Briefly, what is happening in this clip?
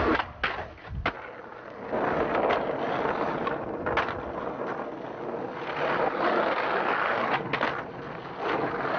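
Skateboard wheels rolling on concrete, broken by sharp clacks of the board popping and landing tricks several times.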